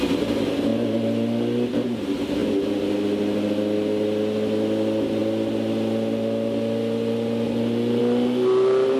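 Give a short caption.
Kawasaki Ninja H2's supercharged inline-four pulling on a chassis dyno.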